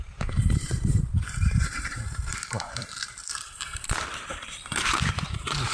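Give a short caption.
Tall grass rustling and crackling against a handheld phone and clothing as someone pushes through it.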